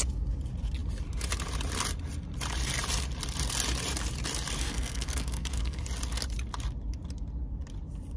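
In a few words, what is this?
food wrapper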